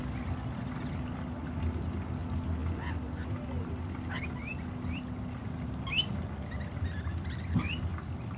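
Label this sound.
lorikeet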